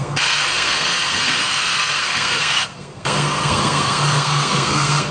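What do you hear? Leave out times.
J2L2 fully automatic PET bottle blow molding machine running.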